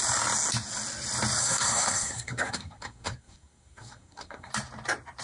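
Small HO-scale model locomotive chassis (Life-Like Proto ALCO FM2) running on the track, its motor humming and the gear train giving off a ratcheting clatter that the owner takes for a cracked gear. The running dies away about halfway through, leaving a few separate clicks.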